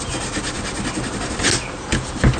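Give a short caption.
Plastic bone folder rubbing and scraping along paper, pressing it into the gaps between chipboard panels to crease the folds. There are scattered small clicks, the sharpest one late on.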